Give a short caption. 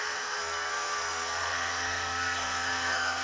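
Angle grinder running with its disc bearing into a piece of metal.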